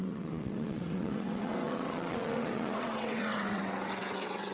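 A 2007 Chevy 3500's 6.6 L Duramax LBZ V8 turbodiesel accelerating past, with a high thin whistle from its Garrett PowerMax upgrade turbo rising about a second in. The engine note and whistle drop in pitch as the truck goes by, about three and a half seconds in, then fade.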